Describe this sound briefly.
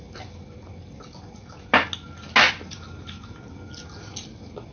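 Eating with the hands: scattered small wet clicks and smacks from chewing and fingers working rice on plastic plates, with two sharp knocks.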